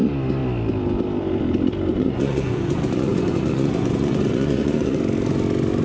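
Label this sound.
dirt bike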